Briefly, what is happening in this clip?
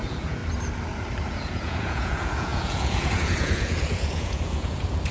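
A road vehicle passes close by.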